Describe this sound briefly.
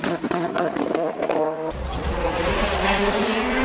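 Rally car engine at high revs.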